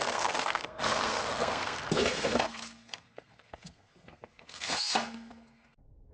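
Car tyre rolling over and crushing plastic jelly cups, with loud cracking and crackling in long bursts. After a cut, shorter crunches and crinkles come as it flattens a cardboard box and foil wrapping.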